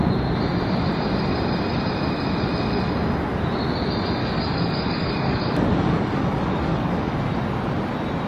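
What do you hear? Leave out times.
Train wheels squealing against the rails over the steady rumble of a rolling train.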